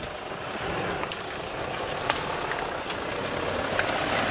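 Toyota Hilux pickup crawling over a rutted dirt track, its engine running at low speed, with dry leaves and clods crackling under the tyres. It grows slowly louder as the truck draws closer.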